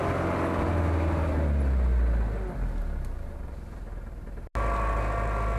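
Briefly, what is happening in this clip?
Toyota Land Cruiser engine running under load as it drives over rough ground, its pitch rising and falling.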